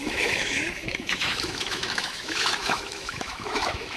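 Light, intermittent splashing of shallow lake water as a child moves about in it, with faint voices.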